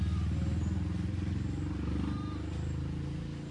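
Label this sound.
vehicle engine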